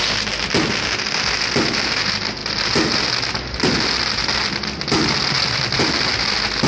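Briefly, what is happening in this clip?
Aerial fireworks shells bursting in a rapid, irregular run of sharp bangs over a continuous crackling hiss.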